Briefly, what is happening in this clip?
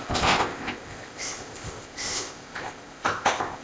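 Irregular clicks, knocks and light rattles of hands handling a PC case and loose parts.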